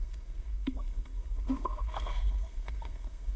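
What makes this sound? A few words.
water sloshing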